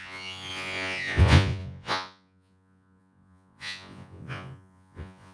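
Whirlpool dishwasher running: a rushing sound, then two loud clunks and a sharp click, a moment of dead silence, then scattered light knocks and clicks.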